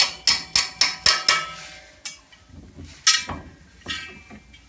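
Six sharp, ringing metal clinks in quick succession, about a quarter second apart, then a few lighter knocks: steel hardware striking the driveshaft's rear U-joint and the differential pinion yoke as the joint is seated.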